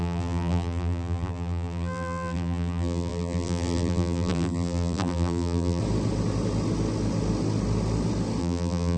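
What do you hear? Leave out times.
JCB 3DX backhoe loader's diesel engine running steadily while the backhoe digs and loads soil.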